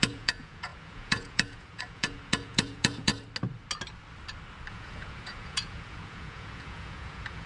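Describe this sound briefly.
Hammer blows on a steel punch held against a diesel engine's belt pulley, driving the pulley forward.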